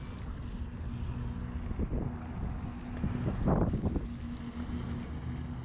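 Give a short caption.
Wind rumbling on the microphone.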